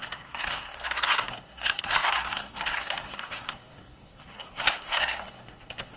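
Plastic toy car rattling and clicking as it is pushed across carpet and handled, in irregular bursts with a few sharp clicks.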